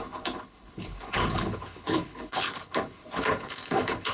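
Irregular clicks and metal knocks from a hand tool undoing the fixings on a Baxi Neta Tec combi boiler's burner. The sharpest knocks come about one and a half seconds in and again near three and a half seconds.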